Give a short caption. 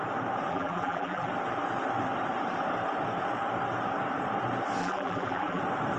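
Steady background hum and hiss, even and unchanging, with a constant mid-pitched tone running through it.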